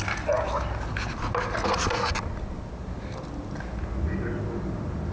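A few sharp knocks and clicks from the camera being handled and set down on a wooden floor, bunched about one and a half to two seconds in, with one more near the end, over a low steady hum.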